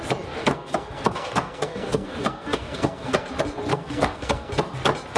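Four long wooden pestles striking in turn into a large wooden mortar of boiled yam, pounding it into fufu: a steady run of dull wooden thumps, about two to three a second.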